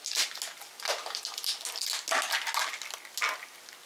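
Handling noise of a plastic cartridge box being cut open with a knife and its bubble wrap packing crinkling: a run of short clicks and crackles that dies away near the end.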